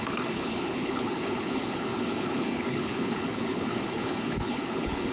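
Stain-removal spotting equipment running steadily, a low even machine hum, with a couple of light clicks just before half a second in.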